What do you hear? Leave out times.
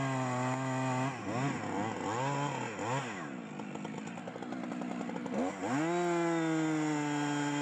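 Husqvarna chainsaw running at full throttle while cutting into a beech trunk, its engine note dipping again and again as the chain bites into the wood.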